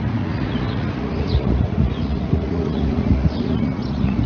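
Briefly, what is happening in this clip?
Small birds chirping faintly now and then over a low, steady background hum.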